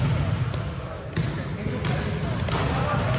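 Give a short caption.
Volleyball being played in a large gym: repeated sharp hits of hands on the ball, starting with a serve, through a rally.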